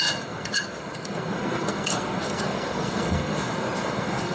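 A ceramic plate clinking against the rim of a ceramic bowl as spices are tipped and knocked off it: a few short ringing clinks, the first the loudest.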